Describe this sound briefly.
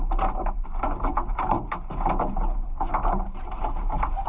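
A small boat at sea: a steady low hum under dense, irregular crackling and splashing, likely water and wind against the hull and the microphone.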